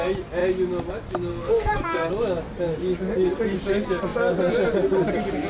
Wilmersdorf, Berlin, Deutschland - Track
S-Bahn-stop "Heidelberger Platz". "h2 handyrecorder".